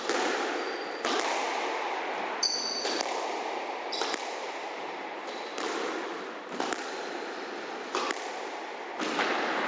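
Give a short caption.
Squash rally.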